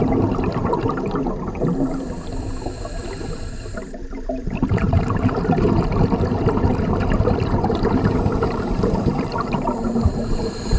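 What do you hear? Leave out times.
Underwater sound of a scuba diver breathing through a regulator.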